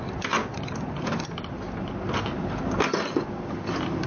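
Small metallic clicks and taps of a spanner on a motorcycle head's rocker-arm tappet adjuster and lock nut as the valve clearance is set with a feeler gauge. There is a brief metallic ring about three seconds in.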